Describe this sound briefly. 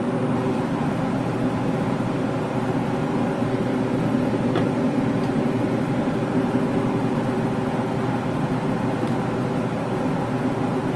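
Steady machine hum with several held tones, like a running fan. Over it, hard dry popcorn kernels clatter onto the glass-ceramic cooktop in three short rattles.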